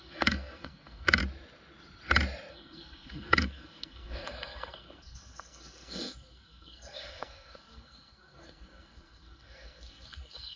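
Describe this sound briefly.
Riverside outdoor ambience with small birds chirping.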